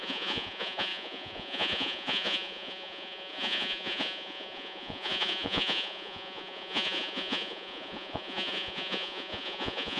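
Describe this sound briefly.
Passenger train running over jointed track, heard from inside the coach.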